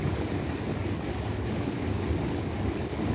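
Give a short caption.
Tropical-storm wind and rain: a steady rushing of falling rain and gusting wind, with wind buffeting the microphone.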